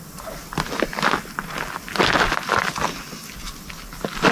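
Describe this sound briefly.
Scattered clicks, rustles and footsteps on a dirt and gravel track as a recurve bow is unstrung with a bow stringer and laid down.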